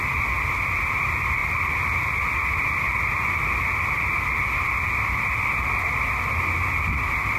Soundscapes > Nature
Evening winter Sunday 01/14/2024
Evening sheep sound farm
rural, sunday, winter, sheep, farm, evening, frogs